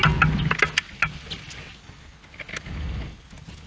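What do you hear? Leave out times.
Irregular metallic clinks and rattles of a wrench working the bolts of a backhoe engine's thermostat housing.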